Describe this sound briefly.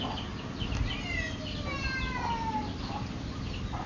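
Birds chirping rapidly and repeatedly throughout.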